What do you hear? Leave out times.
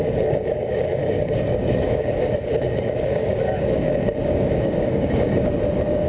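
Off-road race vehicle's engine running steadily as it drives over a rough dirt track, with a continuous drone and low rumble.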